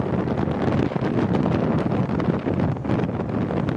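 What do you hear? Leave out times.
Wind buffeting the microphone at the bow of a rigid hull inflatable boat under way, mixed with the steady rush of the boat moving over the water. The noise is loud and rough and keeps fluttering up and down.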